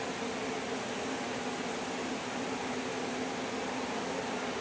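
Ride-on floor scrubber running as it cleans a marble floor: a steady machine hum over an even hiss.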